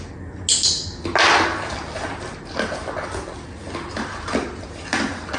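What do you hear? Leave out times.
A dog rooting through crumpled packing paper in a cardboard box.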